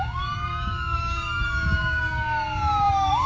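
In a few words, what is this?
fire engine siren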